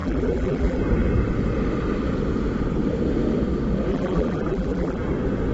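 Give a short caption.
Distant Boeing 737-900ER airliner landing and rolling out on the runway: a steady low rumble from its CFM56 jet engines.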